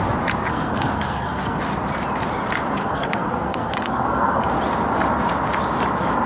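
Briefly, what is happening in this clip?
A wide flat watercolour brush sweeping clear water across the paper in soft scraping strokes, wetting the sheet before any paint goes on, over a steady outdoor background hiss.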